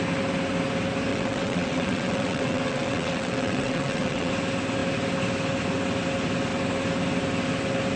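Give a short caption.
Gas-fired glory hole and glass furnace burners and blowers running with a steady roar and hum.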